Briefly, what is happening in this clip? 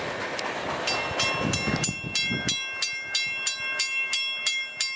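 Freight train of tank cars rolling away, its wheels clacking and rumbling and fading into the distance.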